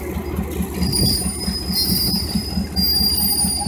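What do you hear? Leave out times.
Southern Railway No. 6133, an EMD F-unit diesel locomotive, running steadily as it slowly hauls a passenger car along the track. Its wheels make a few knocks and short high-pitched squeaks on the rails.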